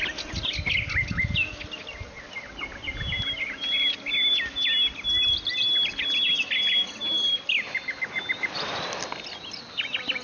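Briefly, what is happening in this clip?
Wild birds singing: many varied chirps, whistles and quick trills.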